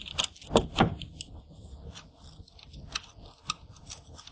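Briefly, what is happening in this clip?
Metal band clamps on an engine fuel filter being loosened and the filter element handled in gloved hands.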